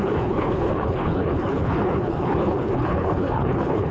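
Streamlined steam locomotive working, a rhythmic exhaust chuff just under twice a second over a steady rushing noise.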